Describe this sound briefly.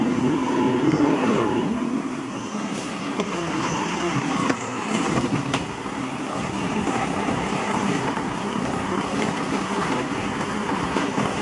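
Automated side-loader garbage truck at work: its diesel engine runs and revs up and down as the hydraulic arm lifts a wheeled trash cart and dumps it into the hopper, with a hiss of air brakes and a few knocks of the cart against the truck.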